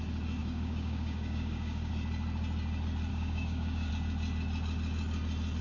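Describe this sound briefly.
Oliver 77 Standard tractor's six-cylinder engine running steadily at an even speed, exhausting through an aftermarket muffler that replaced the original under-hood muffler.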